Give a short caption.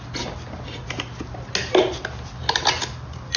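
Steel tire spoons clinking and scraping against a pit bike's spoked steel rim, with the rubber bead rubbing, in irregular separate bursts as the tire is levered off the rim.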